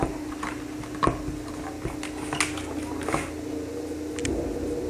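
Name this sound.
cat toy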